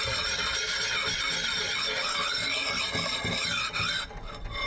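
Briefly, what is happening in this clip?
Axe blade being honed by hand with a wet whetstone: a continuous rasping scrape laced with steady high ringing tones from the steel.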